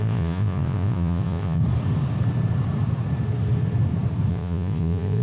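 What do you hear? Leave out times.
Airbus A320neo's CFM LEAP-1A turbofan engines at low taxi power: a steady whine over a low rumble.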